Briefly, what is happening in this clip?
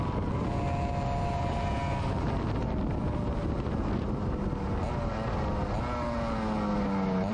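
TVS Suzuki Supra SS motorcycle engine running.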